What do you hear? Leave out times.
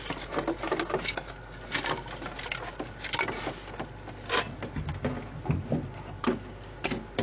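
Sticks of kindling and small wood blocks being pushed into a steamboat boiler's metal firebox by hand, giving a long irregular run of wooden clatters and knocks against the metal.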